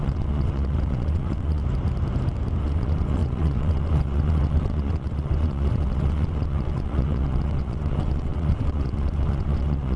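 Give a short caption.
Car driving along a road: a steady low rumble of tyres and engine, with no changes.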